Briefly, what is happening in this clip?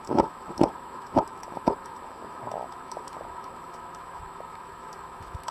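Underwater recording of a diver breathing through a regulator.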